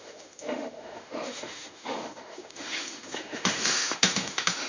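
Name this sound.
dog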